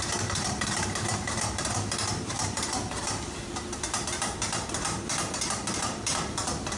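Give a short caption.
A spatula stirring and scraping a sizzling tomato-and-spice masala gravy in a black wok over a gas flame.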